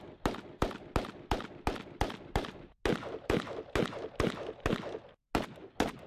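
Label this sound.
rifle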